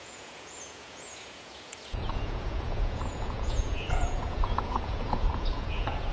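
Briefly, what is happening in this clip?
Small birds chirping high and thin in woodland.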